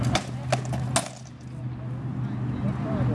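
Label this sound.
sword strikes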